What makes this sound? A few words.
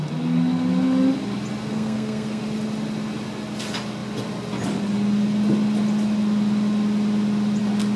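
garbage truck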